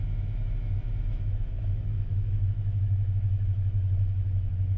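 Fire engine's diesel engine and road noise, a steady low drone heard inside the cab while cruising on the highway.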